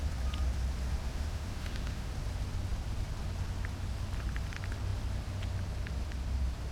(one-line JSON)
{"title": "dead end, Trieste, Italy - cat, wind, poplar tree", "date": "2013-09-09 17:45:00", "latitude": "45.61", "longitude": "13.79", "altitude": "4", "timezone": "Europe/Rome"}